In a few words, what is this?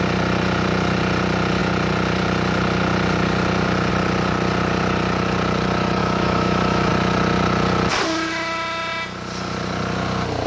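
air compressor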